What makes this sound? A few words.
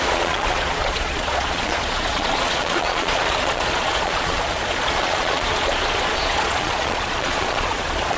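lake shore water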